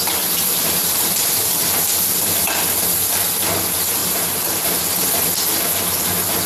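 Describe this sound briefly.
Food sizzling as it fries in a pan on a gas stove, a steady hiss, with a handful of sharp clinks of a spoon against the pan as it is stirred.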